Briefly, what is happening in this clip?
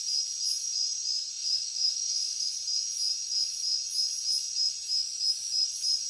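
Night chorus of crickets and other insects: steady high trills layered with pulsing calls.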